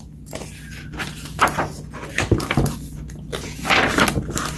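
Paper pages of a hardcover picture book being handled and turned: a string of short rustles and flicks, the loudest about four seconds in.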